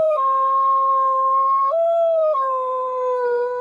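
A single wolf howling alone, a long mournful howl with no other wolves joining in. It holds one high note, steps down to a lower note about half a second in, jumps back up near the two-second mark, then drops again and sags slightly.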